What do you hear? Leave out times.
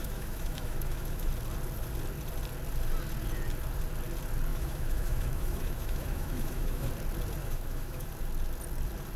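Steady wind rumble on the microphone of a handlebar-mounted camera on a moving bicycle, mixed with the noise of riding on paved trail.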